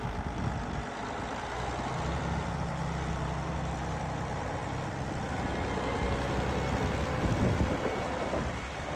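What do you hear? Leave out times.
CAT Challenger MT855C tracked tractor's diesel engine running steadily.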